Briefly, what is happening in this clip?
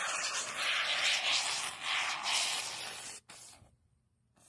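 Can of expanding spray foam insulation hissing steadily as foam is sprayed out.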